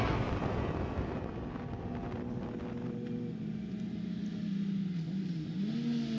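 Sport motorcycle engines running at speed on a racetrack. The engine note holds fairly steady, then dips and rises again near the end.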